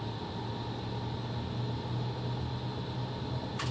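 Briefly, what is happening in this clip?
Cab interior of a VL80 electric freight locomotive on the move: a steady hum with low tones that slowly shift in pitch.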